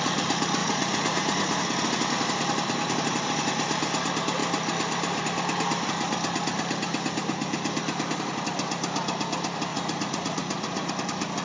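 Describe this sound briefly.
Two-stroke scooter engine running close by with a rapid, even firing beat.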